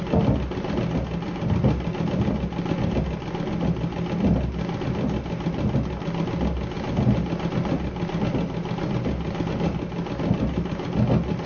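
Treadle sewing machine running steadily, stitching free-motion embroidery through fabric held in a hoop.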